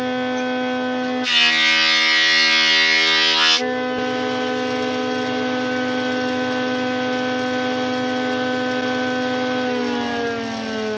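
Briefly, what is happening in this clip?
Thickness planer running with a steady high whine.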